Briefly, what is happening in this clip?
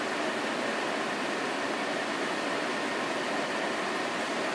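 Powder coating booth machinery running with a steady, even noise and a few faint steady tones.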